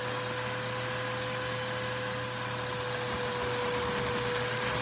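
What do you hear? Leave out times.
Shared-crank-valve inline-four Lego vacuum engine running on suction from a vacuum cleaner: the cleaner's steady whine under a dense plastic clatter from the pistons, valves and gears.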